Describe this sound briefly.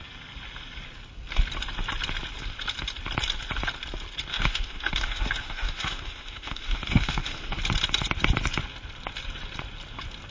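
Mountain bike riding fast down a gravel trail: tyres crunching over dirt and gravel, and the bike rattling over bumps with many small clicks.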